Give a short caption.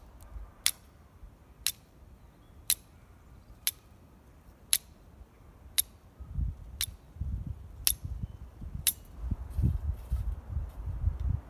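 Flint and steel being struck over and over.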